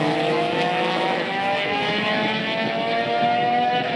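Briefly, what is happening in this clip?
Drag-racing cars, an Acura Integra among them, launching off the line and accelerating hard down the strip.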